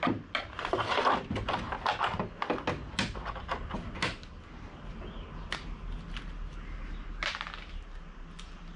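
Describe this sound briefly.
Irregular clicks, knocks and clatter of an Ethernet power switch's metal chassis and circuit board being handled and pulled apart by gloved hands, coming in clusters with quieter pauses between.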